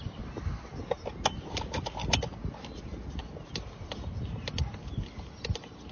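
Light metal clicks and clinks, irregular and scattered, as the brass fitting of a half-inch vacuum hose is handled and threaded onto the port of a cordless vacuum pump.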